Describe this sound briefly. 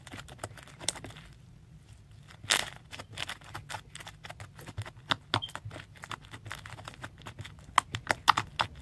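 Slime being stretched, squeezed and pressed by hand, giving a run of irregular sharp crackles and pops over a faint low hum.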